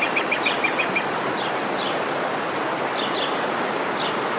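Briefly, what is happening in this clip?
Birds chirping and calling, many short chirps and quick trills, over a steady background hiss like an outdoor nature ambience.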